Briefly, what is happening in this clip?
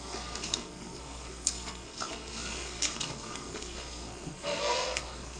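Eating sounds: small clicks of chopsticks in the bowls and chewing.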